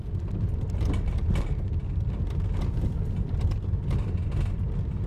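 Car driving on a wet road, heard from inside the cabin: a steady low rumble of engine and tyres, with a few short clicks.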